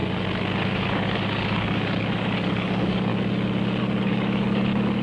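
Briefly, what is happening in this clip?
Small bubble-canopy helicopter lifting off.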